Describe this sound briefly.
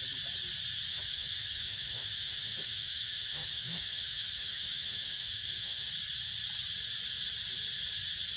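Steady, high-pitched insect chorus, a dense unbroken drone of buzzing insects such as cicadas.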